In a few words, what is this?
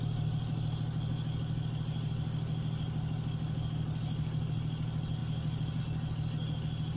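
boat engine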